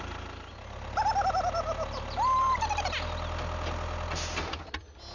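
Steady low tractor engine drone. A run of quick, warbling high-pitched calls comes in about a second in, then a longer call that rises and falls, and a short hiss near the end.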